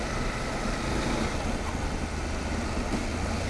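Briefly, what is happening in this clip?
BMW F850GS parallel-twin engine running at a steady cruise on a dirt road, under a constant rush of wind and tyre noise on loose gravel.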